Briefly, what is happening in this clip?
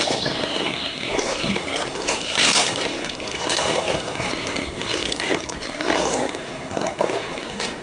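Irregular rustling and crackling of a climber's clothing and gear as they move on the rope.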